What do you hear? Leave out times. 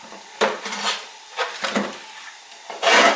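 Chef's knife cutting fresh pineapple into spears on a wooden cutting board: several short cuts and knocks of the blade against the board.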